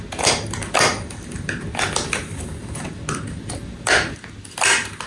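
Light clicks and taps of small mini mating nuc frame parts being handled on a workbench: about five sharper taps spread apart, with fainter clicks and rustles between.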